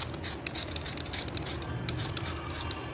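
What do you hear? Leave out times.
A small hand blade peeling a raw potato: quick, repeated scraping strokes as the skin is shaved off in strips.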